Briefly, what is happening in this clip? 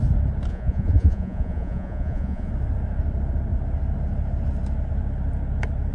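Steady low rumble of a car idling, heard from inside the cabin.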